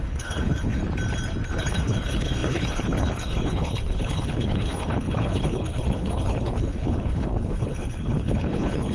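Gravel bike rolling fast downhill on a rocky dirt track: a steady run of crunching and rattling from the tyres hitting loose stones and the bike clattering over the bumps, over a low rumble of wind on the microphone.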